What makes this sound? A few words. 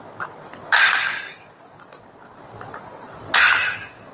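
paper punch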